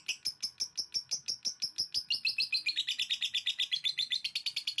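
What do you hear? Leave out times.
Masked lovebird singing its long 'ngekek' chatter: a rapid, unbroken stream of shrill repeated chirps.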